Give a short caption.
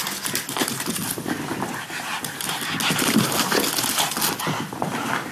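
Two Boston Terriers at rough play over a plush toy: panting, low play-growls and scuffling.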